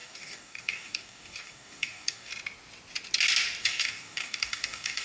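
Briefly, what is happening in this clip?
Plastic copier paper feed unit handled and wiped with a cloth: scattered clicks, knocks and rubbing as the rollers are cleaned.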